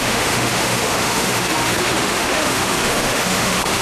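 Steady hiss of water, like rain falling, with a few faint light taps of a knife on a plastic cutting board as raw fish is sliced.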